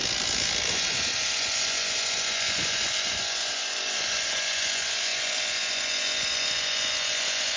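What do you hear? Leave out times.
Hilti rotary hammer in hammer mode driving a steel lightning-protection earth rod down into the ground, running steadily.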